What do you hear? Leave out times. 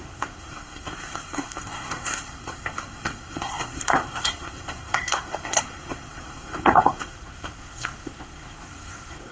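A person chewing a mouthful of food close to the microphone, with soft wet mouth clicks.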